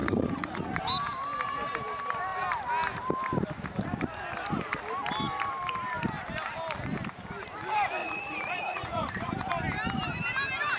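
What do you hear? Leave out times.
Shouting from soccer players and sideline spectators during play.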